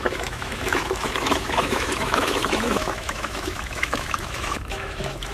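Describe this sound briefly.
Wet squelching and squishing of a bare hand mixing raw mutton pieces through a thick yogurt-and-spice marinade with oil in a large aluminium pot, in irregular uneven bursts.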